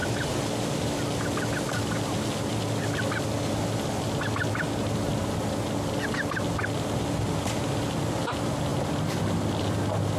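Eleven-week-old chickens peeping in short, high chirps that come in small clusters of two to four, over a steady low hum. A sharp click about eight and a half seconds in is the loudest sound.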